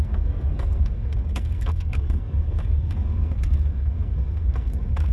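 Vehicle driving over a rough dirt off-road trail with the windows down: a steady low rumble of wind and road noise, with frequent irregular rattles and clicks from the cabin as it bounces.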